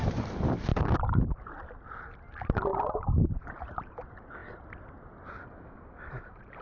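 Sea water splashing and sloshing around a camera held at the surface by a person wading in, loud at first and then muffled from about half a second in as the camera dips into the water, with a heavy slosh about two and a half seconds in.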